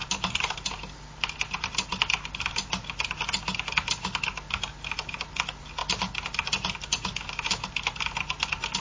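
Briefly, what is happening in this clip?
Typing at about 60 words per minute on a Cooler Master Storm QuickFire Rapid mechanical keyboard with linear Cherry MX Black switches and MT3 /dev/tty keycaps: a quick, uneven run of key presses broken by a few brief pauses.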